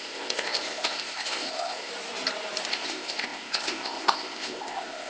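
Aerosol spray-paint cans being worked: short hisses of spray and quick rattling clicks of a can's mixing ball as it is shaken, with a sharper knock about four seconds in.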